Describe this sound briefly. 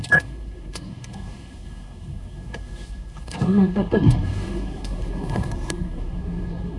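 Subaru Legacy B4 2.5i's 2.5-litre flat-four engine being started, heard from inside the cabin.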